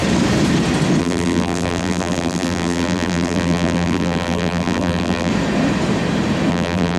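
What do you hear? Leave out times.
Freight train of covered hopper cars rolling past at steady speed: a continuous rumble of steel wheels on rail, with two stretches of rapid clicking as the wheels cross rail joints.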